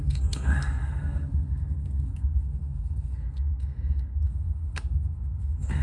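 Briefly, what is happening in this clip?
Small plastic clicks and scrapes as the injector return-line connectors on a DV6 1.6 HDi diesel are prised off the injectors by hand and with a small screwdriver.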